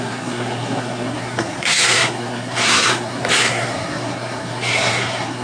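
A thin card rubbing across a screen-printing press platen, spreading liquid platen adhesive in four short scraping strokes.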